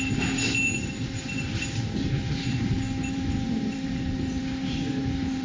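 Inside a moving ropeway cabin: a steady low rumble with a constant hum and a few light rattles.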